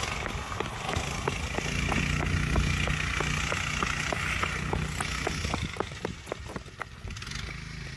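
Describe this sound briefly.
Go-kart engine running under way on a test ride.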